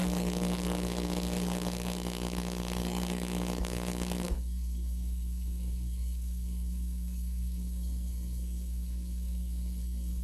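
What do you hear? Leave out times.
Steady low electrical hum with a stack of even tones.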